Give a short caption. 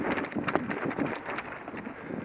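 Mountain bike rolling over a rocky trail: a steady rumble of tyres on rock and gravel, with frequent sharp clicks and knocks as the bike rattles over the stones.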